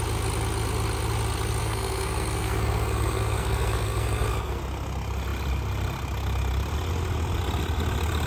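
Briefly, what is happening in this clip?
Diesel tractor engines running steadily.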